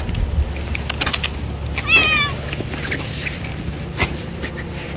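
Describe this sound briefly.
Cat meowing repeatedly: about ten short meows, each falling in pitch, spread through the whole stretch. A few light clicks and knocks sound between them.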